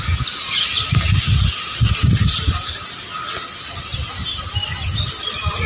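Rural outdoor ambience: scattered short bird chirps over irregular low rumbles, quieter through the middle.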